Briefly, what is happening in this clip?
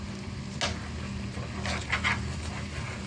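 Plastic fork scraping and clicking against a clear plastic salad container as salad is forked up.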